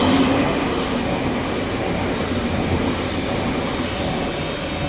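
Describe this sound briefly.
Odakyu 50000 series VSE Romancecar electric train passing through at speed.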